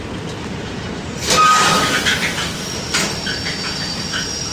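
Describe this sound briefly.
Container freight train's wagons rolling past with a steady rumble.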